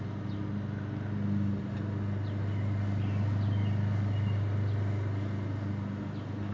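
Car engine idling with a steady low hum that swells slightly in the middle; a few faint short high chirps over it.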